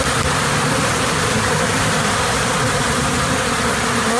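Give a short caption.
A swarm of honey bees buzzing steadily over wet extracted wax comb and cappings as they clean up the leftover honey. The many-bee hum swells and fades a little.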